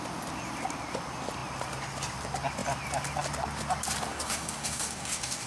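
A horse's hooves beating a quick, even rhythm on grassy dirt ground as it moves along under a rider.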